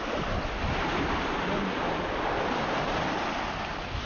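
Small waves breaking and washing up on a sand beach in a steady hiss, with wind buffeting the microphone.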